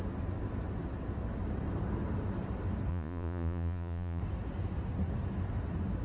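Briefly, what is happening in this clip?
A car being driven, heard from inside the cabin: a steady low rumble of tyre and engine noise.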